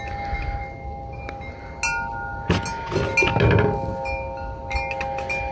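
Chime-like ringing tones sound throughout, with shorter higher notes coming and going. Around the middle come a few sharp metallic clicks and knocks, the loudest just before three and a half seconds in, from small carburetor parts and a screwdriver being handled as the needle seats go in.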